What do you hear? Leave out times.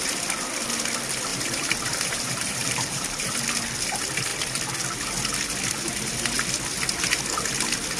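Water flowing in a steady, unbroken hiss.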